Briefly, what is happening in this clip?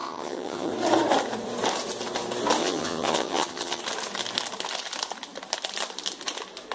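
Crinkling and rustling of plastic and foil powder packets being handled, with many small clicks and taps.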